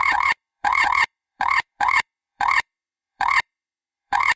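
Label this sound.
coot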